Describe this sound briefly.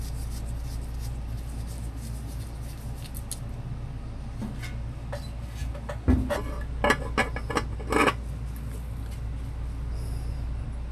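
Socket wrench and metal fasteners clinking and tapping while nuts and lock washers are tightened on a bathroom exhaust fan motor's metal mounting plate.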